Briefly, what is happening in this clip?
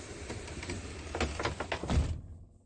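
Scania R410's 13-litre inline-six diesel idling, a steady low hum heard inside the cab.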